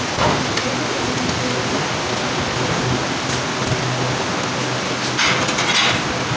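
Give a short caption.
Metal clanks from an electric motor stator and small metal parts being handled on a wooden workbench.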